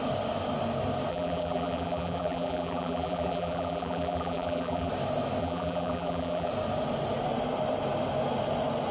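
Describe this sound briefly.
Stainless-steel electric kettle heating water with sausages in it, a steady hissing rush as the water gets hot but is not yet at the boil.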